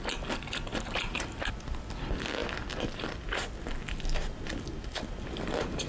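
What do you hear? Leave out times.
Close-miked chewing of a Vietnamese rice-paper spring roll filled with shrimp, egg, chopped vegetables and meat.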